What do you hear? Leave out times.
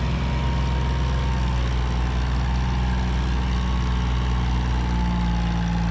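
Sonalika DI-35 tractor's three-cylinder diesel engine running steadily under load, hauling a heavily loaded sand trolley over soft ground.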